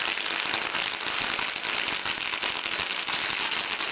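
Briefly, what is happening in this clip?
A long roll of Chinese firecrackers going off in a dense, unbroken rapid crackle of sharp bangs.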